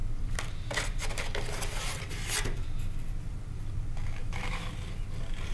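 Rubbing and scraping of the foam wing and fuselage of a model jet being handled and positioned, in a close cluster of rough strokes about half a second in, then fainter rustling as glue is squeezed onto the foam wing saddle. A steady low hum runs underneath.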